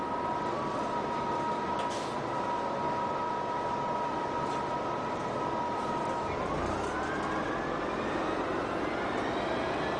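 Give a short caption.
Natural-gas transit bus drivetrain (Detroit Diesel Series 50G engine with Allison World B400R automatic transmission) running, with a high whine of several pitches.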